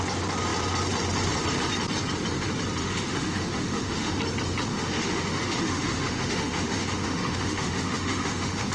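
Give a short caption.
Many diesel hydraulic excavators and crawler bulldozers working at once: a steady engine din with constant clanking of steel tracks and rock.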